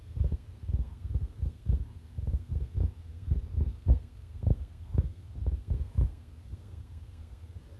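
Fingertips tapping on a rug close to the microphone: soft, low, even taps about two a second that stop about six seconds in.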